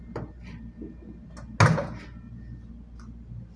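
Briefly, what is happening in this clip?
Microwave oven door being opened: a few light clicks and knocks of handling.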